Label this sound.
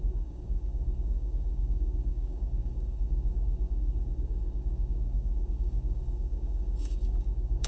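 car engine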